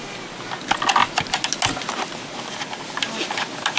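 Small screwdriver prying at the plastic case of an XO laptop, giving a quick run of light plastic clicks and ticks about a second in, with a few more near the end.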